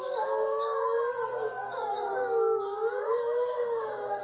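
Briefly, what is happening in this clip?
A wolf pack howling.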